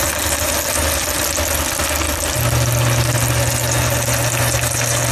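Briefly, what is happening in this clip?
Fried eggs and tteokgalbi patties sizzling in a frying pan, a steady crackling hiss.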